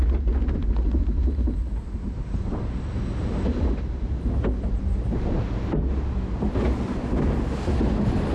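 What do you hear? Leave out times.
Log flume ride machinery carrying the boat, heard from on board.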